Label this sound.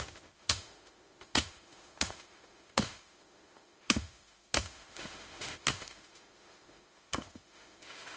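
wood cracking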